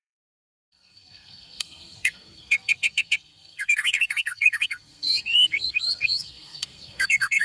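Parrots chirping and calling in quick runs of short, high calls, many rising in pitch; the calls begin about half a second in, after a moment of silence.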